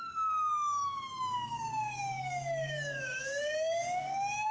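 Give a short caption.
Fire service Dennis Dart command support unit sounding its siren on an emergency run.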